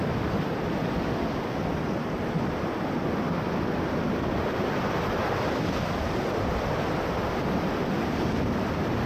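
Whitewater rapids rushing steadily around a raft in the middle of the rapid.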